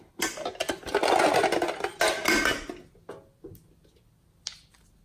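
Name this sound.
nail polish bottles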